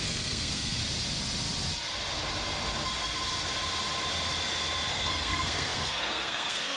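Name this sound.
chop saw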